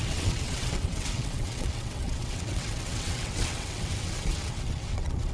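Car driving on a rain-soaked road, heard from inside the cabin: a steady low rumble under a hiss of tyres and rain on wet pavement that swells and fades a few times.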